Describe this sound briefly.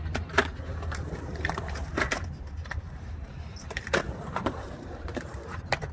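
Skateboard wheels rolling over smooth concrete in a skatepark bowl.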